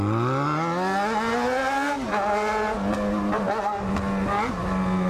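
Yamaha XJ6's inline-four engine, running through an open exhaust with only the pipe and no muffler, accelerating. Its pitch rises for about two seconds, drops suddenly at an upshift, then holds steady.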